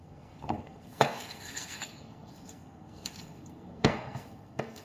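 Metal spoon knocking and clinking against a glass mixing bowl while soft butter is scooped in: a few sharp clinks at irregular intervals, the loudest about a second in and about four seconds in.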